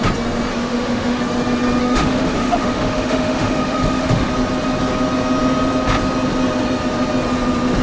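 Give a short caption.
Amusement-park train running steadily, heard from an open passenger carriage: a continuous droning hum from the locomotive that drifts slightly up and down in pitch over the rumble of the wheels, with a few sharp clicks along the way.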